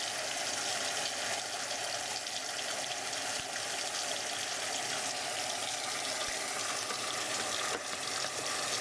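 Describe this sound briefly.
Haier top-load washing machine filling, water pouring from the detergent dispenser down the tub wall into the drum in a steady rushing splash.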